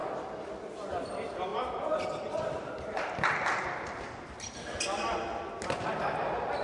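Futsal ball being kicked, about four sharp impacts echoing around an indoor sports hall, with players' voices calling across the court.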